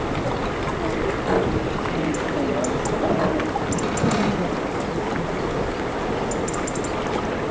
freixo de Numao, Douro river, metallic river dock
metallic dock, river, boats, birds, water, children